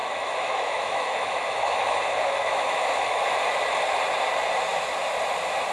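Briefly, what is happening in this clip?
Model train of a JR Hokkaido KiHa 283 series running on a layout: the steady whir of its motor and wheels on the track, swelling and easing as it passes.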